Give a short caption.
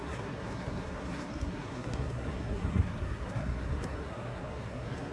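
Road traffic heard from a moving bicycle: a steady rumble of passing vehicles.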